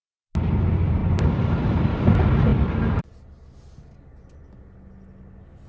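Car cabin noise: about two and a half seconds of loud road and engine rumble from a moving car, then a sudden cut to a much quieter, steady low hum inside the car.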